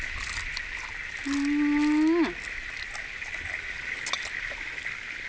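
A steady high insect-like drone, with scattered light crunching clicks from eating crunchy fried food. About two seconds in comes one held, pitched hum or call lasting about a second, rising at its end before it cuts off sharply.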